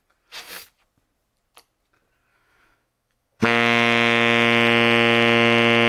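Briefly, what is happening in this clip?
Baritone saxophone playing one long, steady held note, voiced with a middle-of-the-road open 'ah' shape in the mouth and throat.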